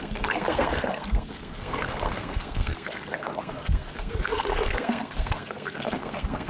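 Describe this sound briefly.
Kayak paddle strokes: the double-bladed paddle's blades dipping into and pulling through calm lake water, with water splashing and dripping off the blades between strokes.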